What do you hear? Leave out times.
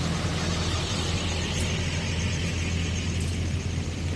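Tow truck's engine idling steadily.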